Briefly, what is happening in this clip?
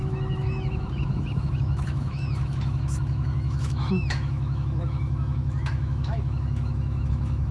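A steady low mechanical drone, like an engine or machinery running.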